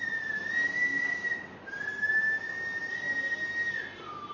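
Whiteboard marker squeaking in a long, steady high tone as it is drawn along the lines of a diagram, with a short break about two seconds in and a drop to a lower squeak near the end.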